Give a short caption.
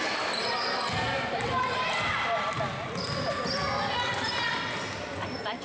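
Basketball game in a gymnasium: a basketball bouncing on the hardwood court amid continual shouts and chatter from players and spectators, echoing in the large hall.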